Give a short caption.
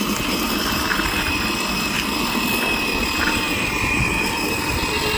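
Steady rumble of riding along a paved road, with tyre and wind noise on the microphone and a thin steady electric whine over it.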